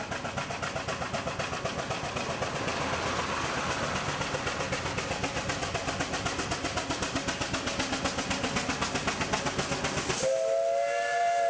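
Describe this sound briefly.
Steam traction crane engine working up a steep hill.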